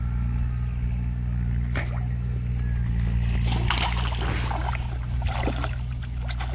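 Hooked fish thrashing at the water's surface as it is pulled in: a run of sloshes and sharp splashes starting about halfway through, over a steady low hum.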